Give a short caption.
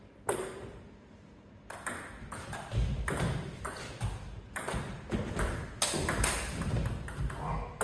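Celluloid-type table tennis ball clicking off bats and the table.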